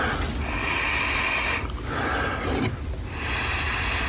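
A man sniffing the aroma of a freshly opened can of beer held at his nose: a few quiet, drawn-out breaths in and out through the nose.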